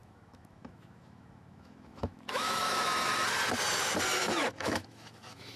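Cordless drill driving a screw through a wooden hive top board: a click about one and a half seconds in, then the motor runs hard for about two seconds and winds down at the end, followed by a brief second burst.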